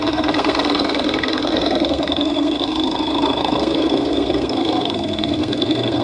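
Small battery-powered DC motor spinning a CD disc, running steadily with a thin high whine and a fast, fine ticking.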